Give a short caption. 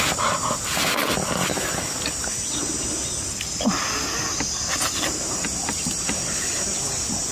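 Eating grilled fish and lettuce by hand.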